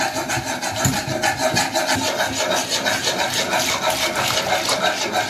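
Whisk beating orange and lemon juice into cornstarch in a saucepan: a rapid, steady scraping and swishing against the pan, with juice pouring in from a jug.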